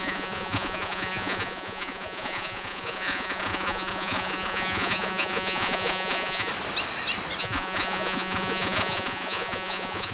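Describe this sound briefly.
Ocean surf washing onto a beach, a steady rush of noise.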